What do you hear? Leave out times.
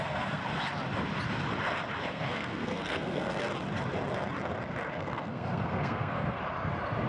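Dassault Rafale fighter's twin Snecma M88 jet engines running in afterburner as the jet climbs and turns overhead: loud, steady jet noise with scattered crackle.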